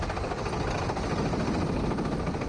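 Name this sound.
kart engine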